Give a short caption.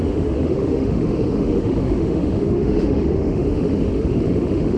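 Steady rushing roar of creek water pouring over a low weir, the creek running high and fast after heavy rain.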